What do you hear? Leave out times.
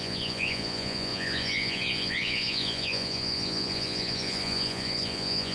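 Outdoor nature ambience: a steady, high-pitched insect trill runs throughout, with clusters of short bird chirps around it over a low background hiss.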